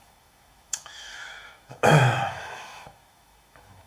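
A man's breath between sentences: a small mouth click and an intake of breath about a second in, then a louder sigh out about two seconds in that trails away.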